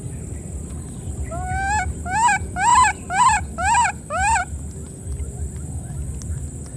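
Baby macaque calling: six short, high squealing calls in quick succession, the first a longer rising note and the rest quick rise-and-fall cries. A steady low rumble runs underneath.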